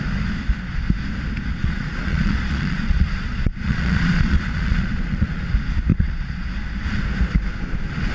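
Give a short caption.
Wind rumbling over an action camera's microphone during a downhill ski run, with the hiss of Atomic Crimson ski edges scraping across packed groomed snow, swelling several times as the skis turn. A few sharp knocks cut through the noise.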